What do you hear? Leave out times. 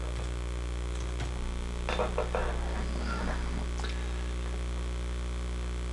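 Steady electrical mains hum.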